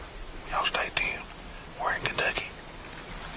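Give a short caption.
A man whispering in short phrases, with pauses between them.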